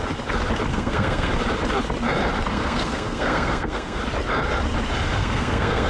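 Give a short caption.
Mountain bike running fast down a rough dirt trail, heard from the rider's camera: a continuous rattling and clattering of the bike over the ground, with tyre noise throughout.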